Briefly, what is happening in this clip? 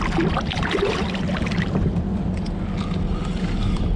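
Oar of an inflatable boat being worked by hand.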